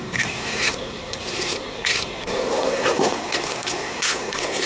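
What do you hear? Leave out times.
Small trowel scraping and dabbing wet clay onto a stone wall: a run of short, irregular scrapes and clicks.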